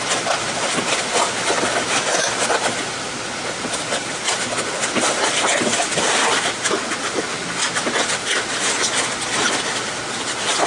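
A seam ripper picking and cutting the stitches of a sewn-on rank patch on a cotton-blend patrol cap, heard as faint, irregular small clicks and scratches with fabric rubbing.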